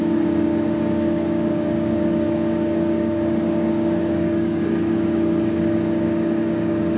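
Crane engine running steadily inside the operator's cab, a constant drone with an even hum while the crane carries a heavy suspended load.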